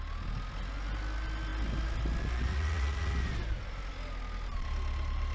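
Telehandler engine running under load while its boom holds up a heavy rolled AquaDam, with a whine that climbs in pitch for about three seconds, then drops back and holds steady.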